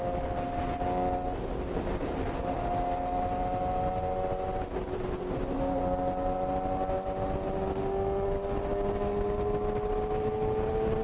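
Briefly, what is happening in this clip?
A Suzuki GSX-R 750's inline-four engine running at highway cruising speed under a steady rush of wind. Its pitch rises and falls slowly as the throttle changes.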